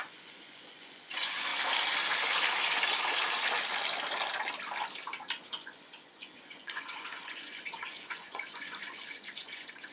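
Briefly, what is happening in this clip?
Fermented cucumber brine pouring out of upside-down glass jars through perforated straining lids into an enamel pot: two strong gushes, with quieter trickling and dripping between and after them. A few sharp knocks come in between the gushes.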